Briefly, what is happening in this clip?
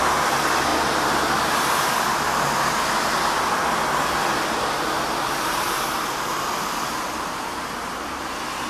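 A vehicle passing by.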